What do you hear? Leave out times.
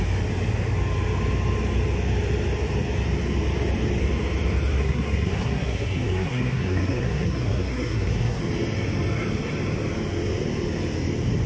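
Steady low rumble of heavy construction machinery running, with a faint steady engine hum over it.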